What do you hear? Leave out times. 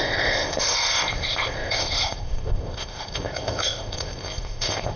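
Close-miked sipping through the straw of a metal insulated water bottle, with clinks of the bottle and wet mouth clicks.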